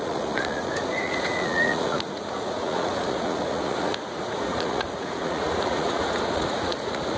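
Ocean surf washing onto the beach, a steady rushing, with a brief high whistle about a second in.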